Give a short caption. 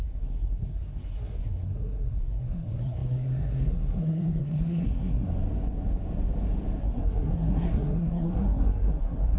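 Toyota Land Cruiser Prado diesel engine heard from inside the cabin while driving, its note rising as it pulls and falling back.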